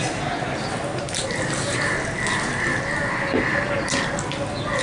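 Fingers mixing rice with curry on a steel plate: soft wet squishing with a few sharp clicks, the loudest a little over a second in and about three and a half seconds in, over a faint steady hum.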